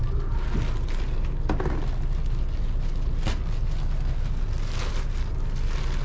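Plastic courier bag and paper wrapping crinkling and rustling as a parcel is pulled open by hand, over a steady low rumble.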